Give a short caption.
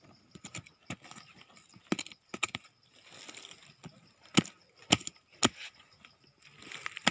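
A metal blade chopping and scraping into dry soil and roots while digging around a tree's base.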